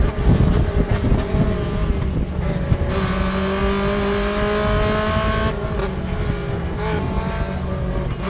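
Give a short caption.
In-car sound of a Mazda MX-5 race car's four-cylinder engine running hard near its rev limit, its pitch dropping under braking and downshifts and climbing again as it accelerates, several times over. Wind and road noise run underneath.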